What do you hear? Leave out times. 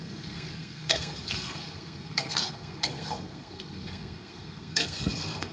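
Thick curry sizzling in a metal kadai as its last water cooks off.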